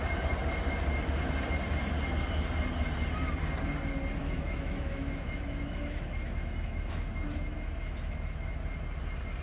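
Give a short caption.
Norfolk Southern SD70ACC diesel locomotives working as a pusher sound one long horn blast.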